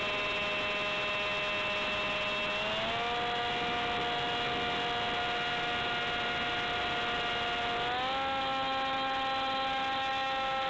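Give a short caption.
Onboard sound of a small RC model jet's motor and propeller running in flight: a loud, steady whine over rushing air.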